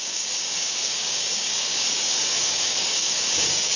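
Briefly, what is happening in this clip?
Steam locomotive SŽ 06-018, a 1930 Borsig class 06, releasing steam low at its front end: a loud, steady hiss.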